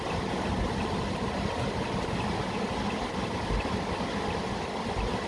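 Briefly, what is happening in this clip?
Steady rain and a car's engine running, heard from inside the car's cabin.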